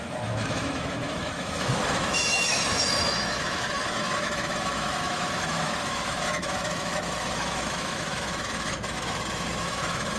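Passenger cars rolling slowly along the track with a steady rumble. A brief high-pitched metallic squeal comes about two and a half seconds in, and there are a couple of sharp clicks later on.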